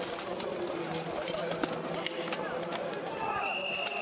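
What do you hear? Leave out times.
Steel weapons striking plate armour and shields in many quick, irregular clanks during an armoured melee, over shouting voices.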